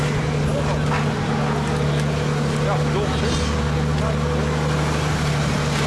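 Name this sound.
fire engine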